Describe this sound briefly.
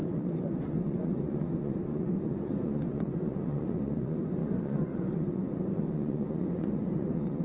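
Cabin noise of an Airbus A320 taxiing, heard from a window seat over the wing: a steady drone from its CFM56 engines at taxi idle and the rolling of the aircraft, with a low hum running through it.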